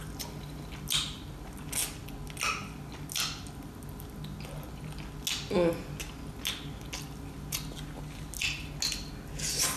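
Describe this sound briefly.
Close-up mouth sounds of a person eating chicken wings: chewing and biting.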